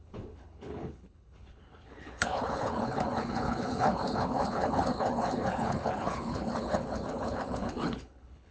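Handheld butane torch lighting with a sharp click about two and a half seconds in, then the flame running with a steady hiss for about six seconds before it cuts off suddenly.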